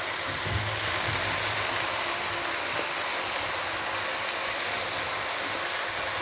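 Chili sambal with petai (stink beans) simmering in oil in a wok over a low flame: a steady sizzle.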